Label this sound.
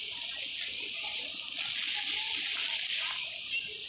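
fountain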